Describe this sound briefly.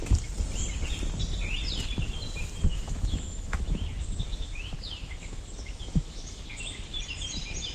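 Many small songbirds chirping and singing in a forest, calls overlapping throughout. Footsteps on a path give scattered soft knocks underneath, over a low rumble of outdoor ambience.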